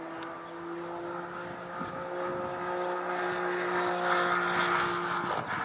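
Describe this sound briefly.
BMW race car engine at high revs.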